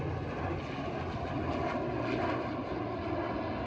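Steady engine drone of a propeller warbird and a jet fighter flying overhead together in formation.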